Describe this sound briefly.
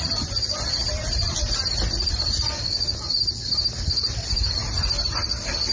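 Crickets chirping in a rapid, steady pulse.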